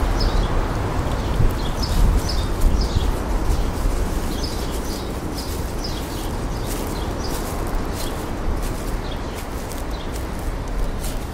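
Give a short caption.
Outdoor ambience: small birds chirping now and then over a steady low rumble.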